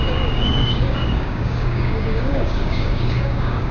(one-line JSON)
{"title": "Changning District, Shanghai - Line 11(Shanghai Metro)", "date": "2013-11-23 15:54:00", "description": "from Xujiahui station to Jiangsu Road station, Crowd, Binaural recording, Zoom H6+ Soundman OKM II", "latitude": "31.21", "longitude": "121.43", "altitude": "7", "timezone": "Asia/Shanghai"}